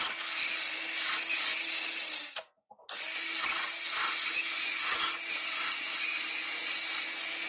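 Cordless drill running with its attachment pressed against the rim of a clothes dryer drum, scraping old felt out of the groove. It runs for about two and a half seconds, stops briefly, then runs again for about six seconds before cutting off.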